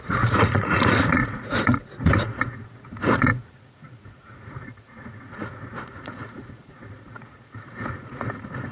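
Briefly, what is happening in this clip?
Water splashing and sloshing at the river's edge, in irregular spells, with scraping and several sharp knocks from the landing net and tackle being handled. It ends in quieter rustling in the grass.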